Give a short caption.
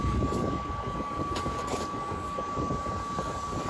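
Interior running noise of a Tokyo Metro 02 series subway car underway in the tunnel.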